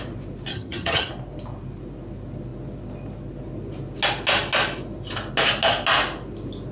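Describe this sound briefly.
Pastry brush clicking and scraping in a small glass bowl of beaten egg while egg wash is brushed onto bread rolls.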